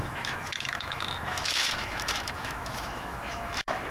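Aerosol spray-paint can spraying onto a fabric convertible soft top: a short hiss a little under two seconds in, after a low thump at the start and a few sharp clicks about a second in.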